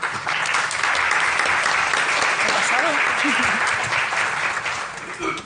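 Audience applauding: many hands clapping, swelling within the first second and dying away near the end.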